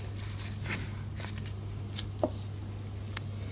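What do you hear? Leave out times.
Small glass reagent bottles being handled and set down on a bench: a few faint, sharp clicks and taps of glass and plastic caps.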